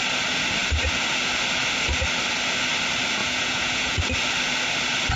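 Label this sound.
mouse click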